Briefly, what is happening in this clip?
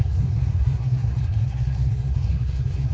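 Carbureted engine of a Chevy Nova, fitted with a new Quick Fuel Brawler carburetor, idling steadily while it warms up after its first start in a long time. The ignition timing is not yet set.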